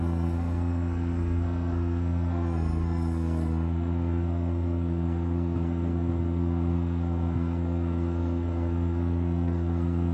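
John Deere 430 garden tractor's three-cylinder diesel engine running steadily as the tractor drives along, a constant deep drone through its welded-back muffler.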